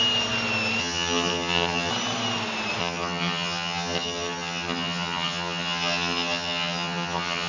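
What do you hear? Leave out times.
Maytag Satellite vacuum cleaner running while vacuuming.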